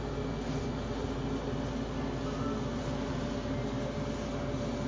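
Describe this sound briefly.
Steady drone of a ventilation fan with a low hum, holding an even level.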